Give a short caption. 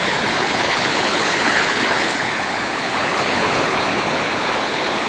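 Gentle sea surf washing in at the water's edge, swelling and easing, with wind noise on the microphone.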